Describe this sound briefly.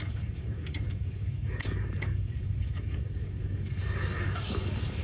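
Hand tools working a small nut free. There are light, irregular metallic clicks, taps and scrapes.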